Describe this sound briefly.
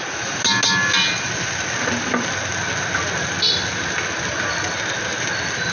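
Noodles sizzling in a hot wok while a metal spatula scrapes and tosses them.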